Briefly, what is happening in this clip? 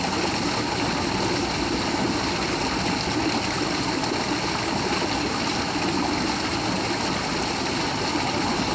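Small garden waterfall pouring over rocks into a pond: a steady, even rush of falling and splashing water.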